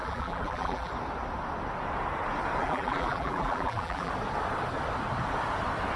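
Steady road noise from a car driving along a city street: an even rumble of tyres and engine, with the sound of surrounding traffic.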